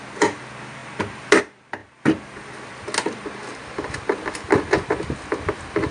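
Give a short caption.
A loudspeaker driver being fitted by hand into a wooden speaker cabinet: irregular clicks, knocks and light rattles of the driver's frame and screws against the wood.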